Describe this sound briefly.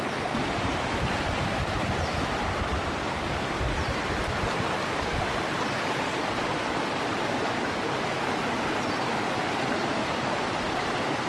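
Shallow mountain stream flowing over rocks: a steady rush of running water.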